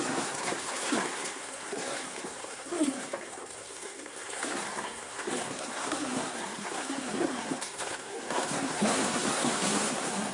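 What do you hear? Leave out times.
Water splashing and churning as a person wades through a shallow stream, over the steady run of the stream.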